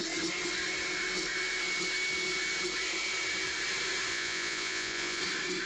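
Countertop blender running at a steady speed, blending hollandaise sauce to a thin, smooth consistency: an even motor whir with a steady high whine over it.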